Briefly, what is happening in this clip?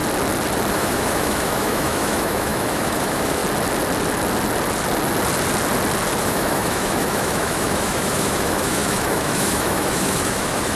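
Electric motor and propeller of an HK Skipper RC seaplane running steadily in flight, heard from a camera mounted on the airframe, mixed with rushing wind.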